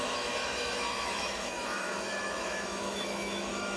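Circular saw blade cutting through a wooden board, a steady, rasping saw noise that cuts off suddenly.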